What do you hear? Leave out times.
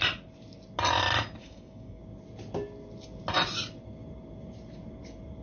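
Chef's knife slicing a red onion on a wooden cutting board: a few sharp knife strokes.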